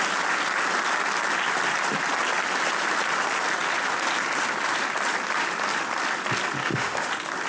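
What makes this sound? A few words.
audience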